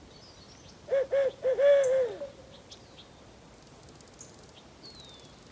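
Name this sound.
owl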